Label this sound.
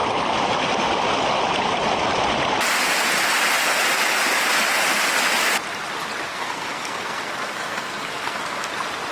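river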